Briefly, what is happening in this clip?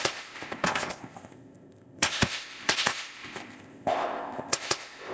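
GSG-5 .22 LR rifle firing rapid shots in quick strings of two or three, each a sharp crack with a short echo.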